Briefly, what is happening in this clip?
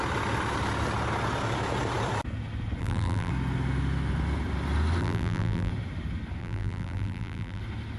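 Semi truck's diesel engine idling steadily.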